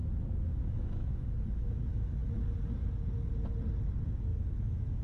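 Cabin noise of a twin-engine Cessna 310 rolling along the runway: its engines and airframe make a steady low rumble, with a faint steady hum over it for the first few seconds.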